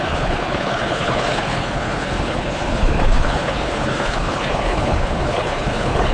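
Unimog camper truck's diesel engine running steadily as it drives slowly away over a gravel track, with a brief louder swell about three seconds in.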